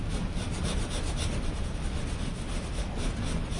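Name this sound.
pencil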